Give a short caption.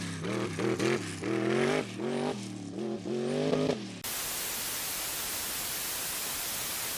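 Dune buggy engine revving up and down again and again, its pitch rising and falling in quick surges.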